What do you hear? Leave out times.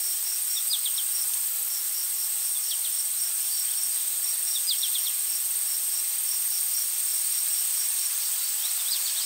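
Insects calling: a steady high-pitched drone with a rapid, evenly pulsing chirp beneath it. Short clusters of quick high bird chirps break in now and then.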